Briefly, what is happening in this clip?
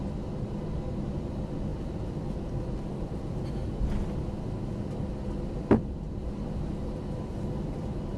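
Airbus A321-231 taxiing, heard inside the cabin: its IAE V2500 engines running at low thrust with a steady hum and whine. A few brief knocks come through.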